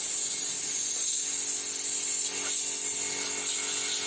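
Compressed-air blow gun on a hose hissing steadily as it blasts dirt off a pair of sneakers, with a steady low hum beneath.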